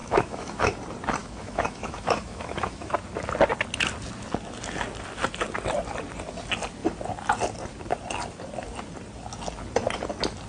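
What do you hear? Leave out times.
A person biting and chewing pizza close to a clip-on microphone.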